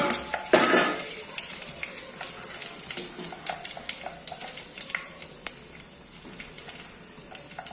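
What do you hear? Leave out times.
Fenugreek and cumin seeds crackling and sizzling in hot oil in a clay pot: scattered sharp pops over a steady hiss.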